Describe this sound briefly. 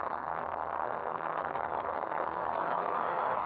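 Steady, even rushing noise of a camera drone in flight, with no distinct tone or rhythm.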